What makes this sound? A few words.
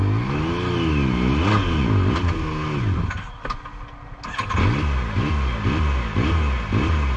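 UTV engine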